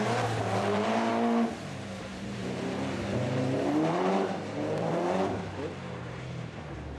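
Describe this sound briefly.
Mitsubishi Lancer Evolution's turbocharged 2.0-litre four-cylinder engine revving up and down again and again while the car slides on a flooded skid pan, with the hiss of water spray off the tyres.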